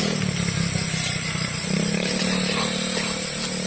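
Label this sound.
engine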